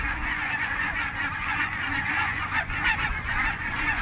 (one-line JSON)
{"title": "Hetlingen, Deutschland - Huge flock of Geese", "date": "2016-02-28 11:43:00", "description": "Geese swarming in the marshlands", "latitude": "53.59", "longitude": "9.64", "timezone": "Europe/Berlin"}